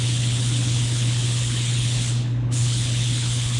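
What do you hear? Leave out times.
Compressed-air paint spray gun hissing as it lays a primer coat on a tractor hood.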